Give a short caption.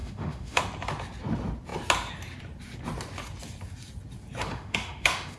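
Webbing strap being pulled tight through its buckle on a car seat transporter: faint rustling with a handful of short sharp clicks and ticks.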